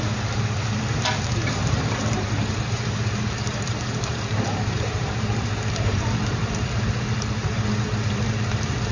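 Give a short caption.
Korean seafood and green onion pancake frying in oil on a griddle, a steady sizzle with a low hum underneath and a few sharp clicks.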